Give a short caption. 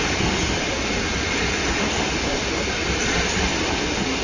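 PKP Intercity ED161 (Pesa Dart) electric multiple unit rolling slowly through the station as it pulls in to stop, a steady rumble of wheels on rail.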